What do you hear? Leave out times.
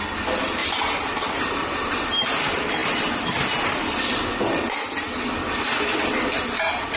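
Sheet-metal air filter parts clinking and clattering against each other as they are handled, in many irregular clinks with short metallic pings.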